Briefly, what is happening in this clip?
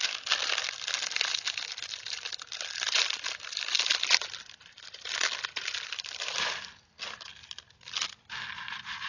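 Small plastic snack bags of Fritos corn chips crinkling and tearing as they are opened and handled, in irregular rustling spells with short pauses.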